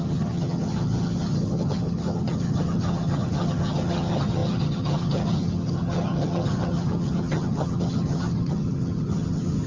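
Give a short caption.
Cloth and a bristle brush rubbing and buffing the black leather of a loafer: a soft, scratchy rubbing.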